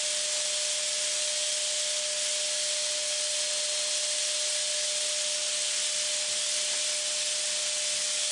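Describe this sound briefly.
Dirt Devil Power Reach multi-cyclonic bagless canister vacuum running steadily on carpet: a constant rushing hiss of air with a steady motor whine over it, and a few faint knocks of the wand.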